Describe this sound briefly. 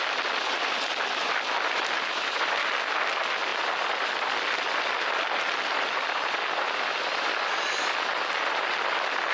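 Bicycle rolling along a woodland trail: a steady rushing hiss of tyres and moving air.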